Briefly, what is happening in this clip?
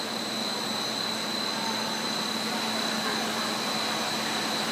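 Three-layer blown film extrusion line running: a steady machine noise with a constant hum and a thin, high, steady whine above it.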